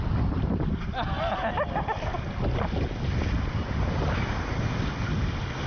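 Small waves washing up a sandy beach and swirling through the shallows, with heavy wind rumble on the microphone. A brief high-pitched voice cuts in about a second in.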